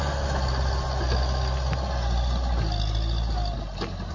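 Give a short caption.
Tractor engine running under load as the tractor pushes soil with a front dozer blade.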